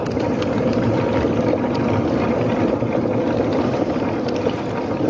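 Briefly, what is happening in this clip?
Paramotor engine and propeller running steadily during a ground roll across grass on a takeoff attempt.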